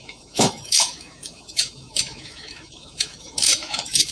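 Wire whisk beating thick cake batter in a stainless steel bowl, its wires clicking and scraping against the metal in irregular strokes, about two a second.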